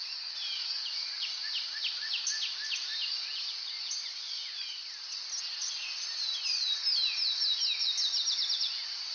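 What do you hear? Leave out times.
Outdoor nature ambience.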